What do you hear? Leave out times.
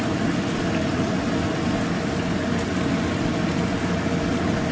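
Steady low rushing hum with a few faint steady tones in it.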